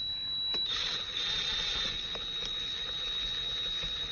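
Cordless drill with a hex bit driving a brake-disc bolt clockwise into the wheel hub. Its motor gives a steady high-pitched whine, with a brief louder burst about a second in.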